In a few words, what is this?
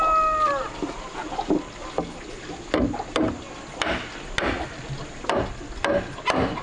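wood knocking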